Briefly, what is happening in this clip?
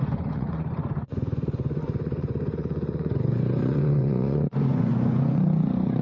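Motorcycle engine running while riding.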